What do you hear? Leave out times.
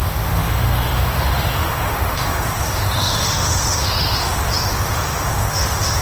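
Woodland songbirds singing.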